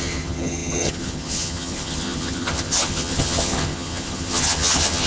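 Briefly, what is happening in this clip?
A child's short, hissing, labored breaths and gasps, several in an uneven series: struggling for air during an asthma attack.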